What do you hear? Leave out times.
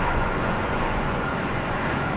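Airbus A350-900 landing rollout.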